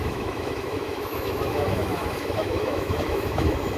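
Indian Railways passenger train running at speed, heard from on board: a steady rumble of the coaches and their wheels on the rails.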